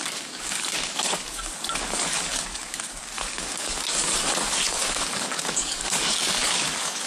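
Footsteps and a person pushing through dry brush: branches swishing and twigs snapping in an irregular string of small clicks.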